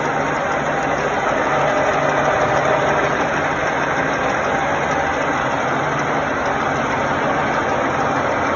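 Hitachi Seiki milling machine running under power, its motor and gear train turning with a steady mechanical hum and whir, slightly louder about one and a half seconds in.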